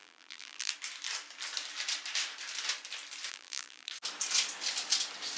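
Calico cat grooming itself, licking its paw and fur in a quick run of soft licks, several a second.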